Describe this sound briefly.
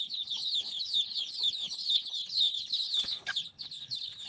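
Native chickens clucking in a yard over a dense, unbroken high-pitched chirping. A few short flurries of noise, such as wing flaps, stand out along the way.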